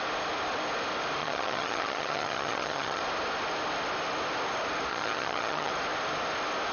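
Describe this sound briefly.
Conventional milling machine running a friction stir processing pass: the spinning tool shoulder and pin traverse through aluminium 5083 plate packed with silicon oxide powder. The noise is loud and steady, with a faint high whine.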